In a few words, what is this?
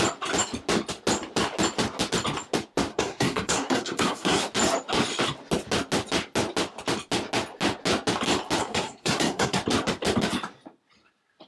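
impacts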